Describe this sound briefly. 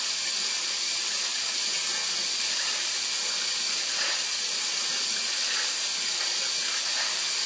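Electric drill at its lowest speed spinning a cylinder hone inside a Briggs & Stratton 11 hp engine cylinder, the oiled stones grinding against the cylinder wall.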